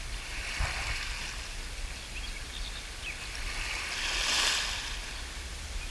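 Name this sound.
waves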